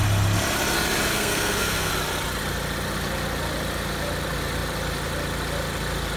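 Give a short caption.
Renault K4M 1.6 16-valve four-cylinder petrol engine idling steadily.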